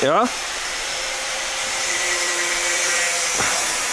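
A steady rushing hiss, like a fan or blower running, with a faint steady hum in the middle and a brief soft sweep near the end; one short questioning word, 'jo?', is spoken at the start.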